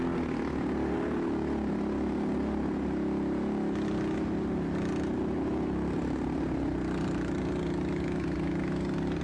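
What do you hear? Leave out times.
ATV engines running under way, the engine pitch rising and falling with the throttle.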